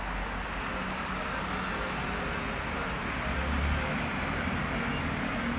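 City road traffic: cars and vans driving past, a steady rumble of engines and tyres, with a heavier low rumble from a passing vehicle about three and a half seconds in.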